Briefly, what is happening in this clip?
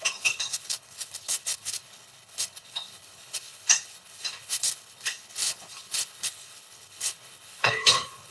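Flour-coated salmon pieces frying in a little oil in a non-stick pan, a steady faint sizzle. Sharp clicks and clinks come scattered over it.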